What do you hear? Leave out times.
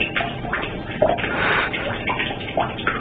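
Water dripping and splashing in a bathtub under the tap.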